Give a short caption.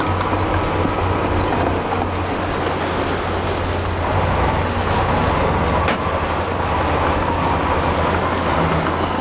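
Heavy diesel engines of dump trucks and a crawler bulldozer running steadily, with scattered knocks and clatter of rock and soil falling.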